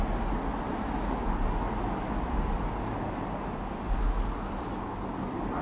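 Strong wind buffeting the microphone: an uneven low rumble in gusts, with a louder gust about four seconds in.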